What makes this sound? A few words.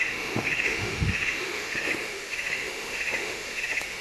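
insects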